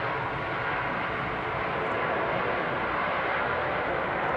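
Steady jet engine roar from a Boeing 737 airliner on the runway.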